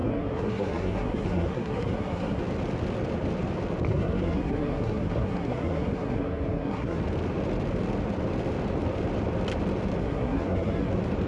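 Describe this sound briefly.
Steady road noise inside a car cabin driving on a wet highway: tyre noise on rain-soaked pavement over the running engine.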